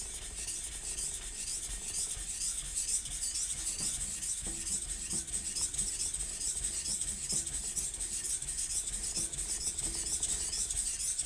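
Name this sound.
whetstone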